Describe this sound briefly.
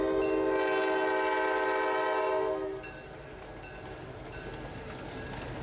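EMD GP9 diesel locomotive's multi-note air horn blowing the grade-crossing signal (long, long, short, long) over the low rumble of the diesel engines.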